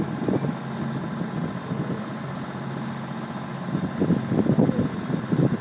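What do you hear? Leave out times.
Small motor boat's engine running steadily at low cruising speed, broken now and then by louder rough bursts.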